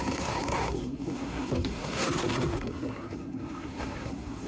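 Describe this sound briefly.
A radio-controlled scale crawler truck's electric motor and gears whining as it crawls over a fallen log.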